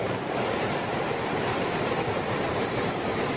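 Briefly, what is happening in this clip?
Floodwater rushing and churning as whitewater in a concrete-walled urban river channel: storm runoff surging in during a heavy downpour. The sound is loud and steady.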